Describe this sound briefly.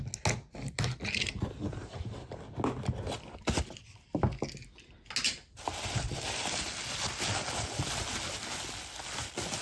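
Packaging being crinkled and torn as a wrapped piece is opened, with scattered small clicks and knocks.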